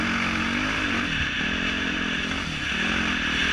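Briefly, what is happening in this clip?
A 2006 Yamaha YZ450F's single-cylinder four-stroke engine revving up and down as the dirt bike is ridden along a trail.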